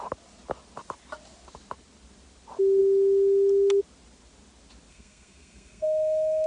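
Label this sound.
hearing test beep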